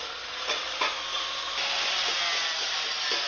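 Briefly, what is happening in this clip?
Angle grinder with a cut-off disc cutting through a mini bike's steel frame tubing.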